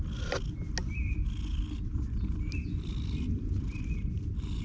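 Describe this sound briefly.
Stray cat purring close to the microphone as it is stroked, a steady low rumble with the rustle and clicks of hands in its fur.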